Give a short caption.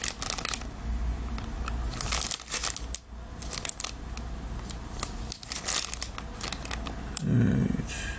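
Foil trading-card pack wrapper crinkling and tearing as it is opened, with cards rustling in the hands.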